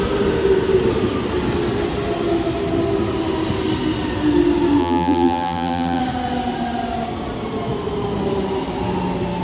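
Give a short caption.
Nankai 7100 series electric train pulling away.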